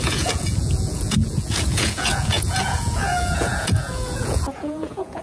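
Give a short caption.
Chickens clucking and a rooster crowing, over a steady hiss.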